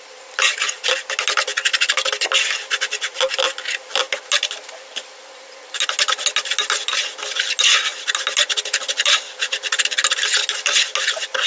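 A utensil stirring and scraping ground kataifi dough in melted butter in a frying pan, in quick rapid strokes with a brief pause near the start and another about halfway. The dough is being toasted until it turns evenly golden.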